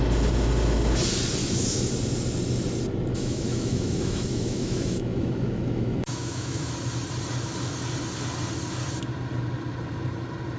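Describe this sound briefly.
Airbrush spraying paint onto a small lure body.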